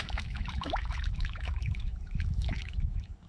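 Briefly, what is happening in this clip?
Water splashing and trickling in irregular surges, with scattered clicks and knocks.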